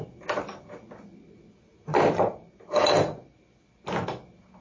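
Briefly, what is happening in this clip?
Metal engine-governor gears and parts being picked up and set down on a wooden workbench: a series of separate clanks and clatters.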